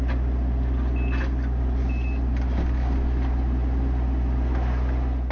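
DAF XF105.460 truck's 12.9-litre straight-six diesel idling steadily, heard from inside the cab. There are a few clicks, two short high beeps about a second apart early on, and the sound fades out near the end.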